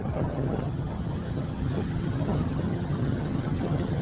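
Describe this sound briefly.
Motorcycle engine running at a steady speed, a constant low drone, with wind rushing over the microphone.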